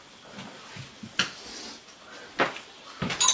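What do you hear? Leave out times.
Knocks and clatter of kitchen drawers, cupboards and utensils being handled in a search for a knife.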